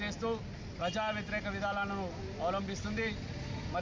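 A man speaking forcefully in Telugu, addressing the camera, over a steady low hum.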